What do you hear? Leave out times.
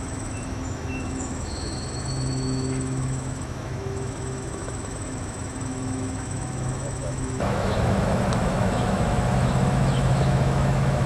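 Outdoor ambience of insects trilling steadily, with a high, even tone.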